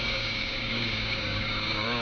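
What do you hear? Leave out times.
Car engine heard from on board, repeatedly revving up and easing off as the vehicle speeds along a winding road.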